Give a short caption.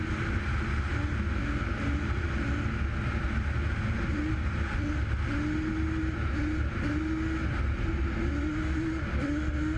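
Yamaha Raptor 700's single-cylinder four-stroke engine under full throttle.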